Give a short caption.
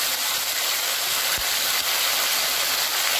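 Ground spice pastes sizzling in hot mustard oil with cumin seeds in a kadai.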